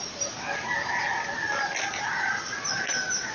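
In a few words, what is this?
rooster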